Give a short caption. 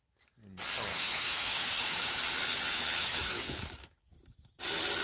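A 12-volt cordless electric ratchet running in three bursts on the power steering pump's mounting bolts, unfastening them.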